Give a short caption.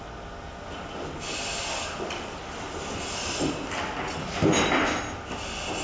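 Firefighter breathing on an SCBA facepiece.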